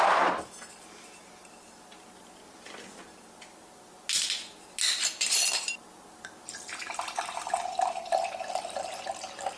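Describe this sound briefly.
A wine bottle's cap is twisted open with a few sharp cracks.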